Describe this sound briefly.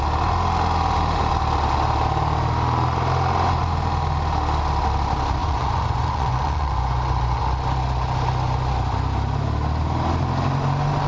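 Triumph Bonneville parallel-twin engine running steadily at low revs while the motorcycle rolls slowly along, heard from on the bike. The engine note shifts slightly a few times with the throttle.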